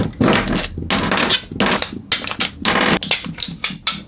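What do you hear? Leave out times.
Cordless drill-driver running in short bursts, backing bolts out of 3D-printed plastic parts.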